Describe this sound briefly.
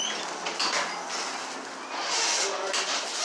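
Rustling and knocking of a phone being handled against clothing, with indistinct voices in the background.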